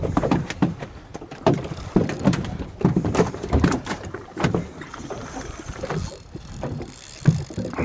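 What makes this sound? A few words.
water on hull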